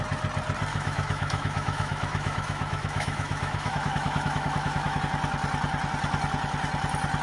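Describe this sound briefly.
Electric sewing machine stitching down the edge of a cotton fabric strap.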